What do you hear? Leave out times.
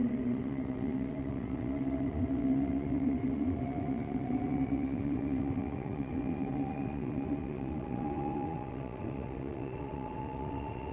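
Siemens Class 350 Desiro electric multiple unit heard from inside the passenger saloon, gathering speed.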